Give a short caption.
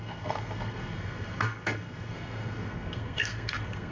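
Sharp knocks and clicks against a glass mixing bowl as eggs are cracked into shredded cabbage and carrot and seasoning is added.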